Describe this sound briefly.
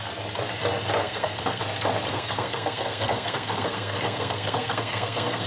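A motor-driven meat grinder running with a steady hum while it grinds chocolate bars, a dense rapid crackling rattle over the motor.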